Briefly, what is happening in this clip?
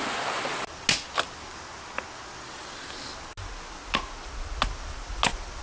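About twenty sharp knocks of a blade chopping into a green branch on a birch stump, spaced irregularly.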